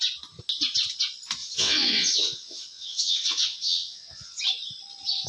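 Small birds chirping and twittering repeatedly, with one louder call falling in pitch about one and a half seconds in and a few faint knocks.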